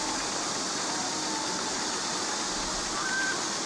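Steady rush of falling or running water, an even hiss that does not change.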